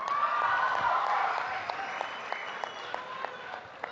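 Audience applause: scattered handclaps that thin out and die away toward the end.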